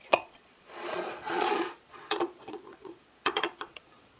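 A metal lid lifter prying vacuum-sealed lids off home-canned glass jars. There is a sharp click, then about a second of rasping metal scrape, then a few more short clicks.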